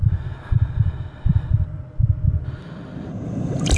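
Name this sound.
water drip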